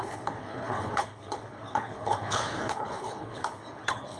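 Steel spoon stirring a thick masala in a nonstick kadhai. It clicks against the pan about every half second, with soft scraping between.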